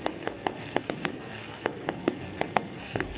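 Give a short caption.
Fireworks display.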